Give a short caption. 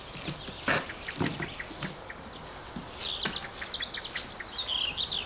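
Songbirds chirping and singing in short spells, over a rapid run of knife strokes shaving cooked doner meat off a vertical skewer, with a few sharp knocks.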